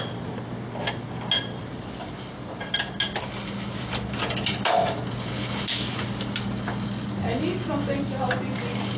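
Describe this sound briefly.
Irregular metallic clinks and knocks from hand work on a platen letterpress, such as parts being handled and set, over a steady low hum; the press is not running.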